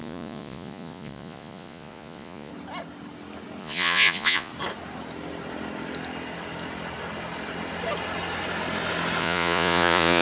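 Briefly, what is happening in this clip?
A motor vehicle passes on the road.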